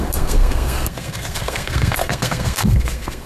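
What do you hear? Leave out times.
Kitchen handling sounds: dishes and utensils set down and moved, with scattered knocks, clicks and short rustles.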